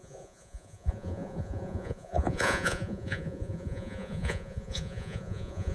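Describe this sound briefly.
Crinkling and rustling of a disposable diaper being handled and fastened on a baby monkey.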